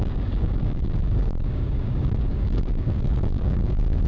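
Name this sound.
vehicle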